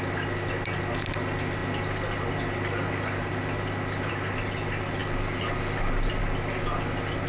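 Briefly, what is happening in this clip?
Marine aquarium equipment running: a steady low hum with water trickling and bubbling.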